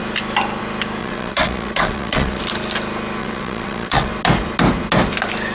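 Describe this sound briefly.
Hammer striking a chisel driven into the planking of an old wooden boat hull, working the rotten planks loose. The blows come in quick clusters of a few sharp strikes with pauses between.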